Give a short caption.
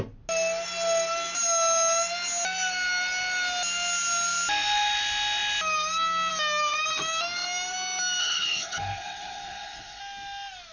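Hand tools working a clamped wooden block.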